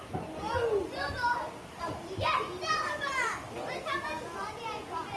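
Children's high-pitched voices calling out as they play, loudest from about a half to three and a half seconds in.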